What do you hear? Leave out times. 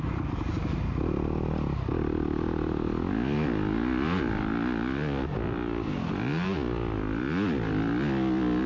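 Motocross dirt bike engine ridden hard, its pitch climbing and dropping over and over as the throttle is opened and shut through gear changes.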